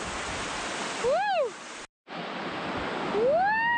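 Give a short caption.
Steady rush of water pouring over a broad rock slide of a waterfall, with children's drawn-out shouts and whoops rising and falling several times.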